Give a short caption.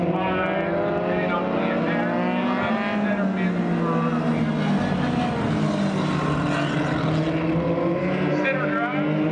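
Focus midget race cars, their Ford Focus four-cylinder engines running hard around an oval, with several heard at once.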